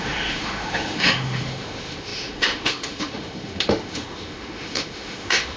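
Cutlery clinking against plates and bowls during a meal: a handful of separate sharp clinks in the second half, the loudest about three and a half seconds in.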